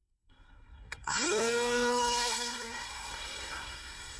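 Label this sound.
RC airplane motor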